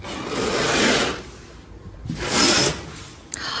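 Curtains being drawn open along their rail: two sliding swishes, the first longer, the second shorter about two and a half seconds in. A voice laughs near the end.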